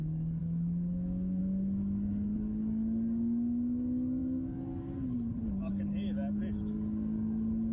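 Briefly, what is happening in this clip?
Toyota Corolla T Sport's 1.8-litre 2ZZ-GE four-cylinder, heard from inside the cabin, revving hard through the gears. The note climbs, drops sharply at each of three upshifts, and after the last one falls steadily as the car eases off. The run pulls the engine up into its VVTL-i high-lift cam range.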